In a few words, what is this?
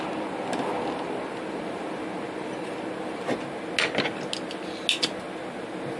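desoldering pump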